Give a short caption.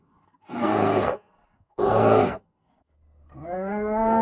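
Brown bear roaring.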